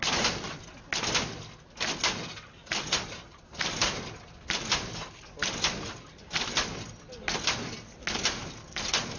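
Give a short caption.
Lowrider Cadillac hopping on its hydraulic suspension.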